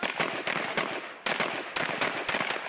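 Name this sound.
gunfire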